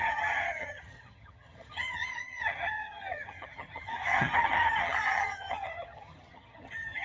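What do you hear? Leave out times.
Many gamefowl roosters crowing one after another, the crows overlapping into a near-constant chorus with only brief pauses between them.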